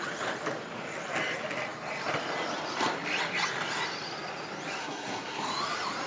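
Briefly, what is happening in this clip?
Electric RC stadium trucks racing on a dirt track: their motors whine, rising and falling with the throttle, over the rush of tyres on dirt.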